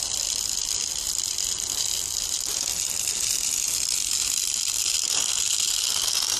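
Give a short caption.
A fishing lure and line being reeled in across thin lake ice, sliding over the surface with a steady high hiss.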